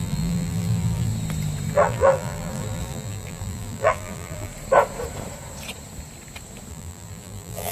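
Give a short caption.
Two cats eating dried anchovies.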